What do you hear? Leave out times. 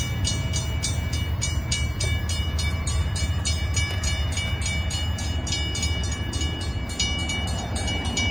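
Amtrak Superliner train rolling past.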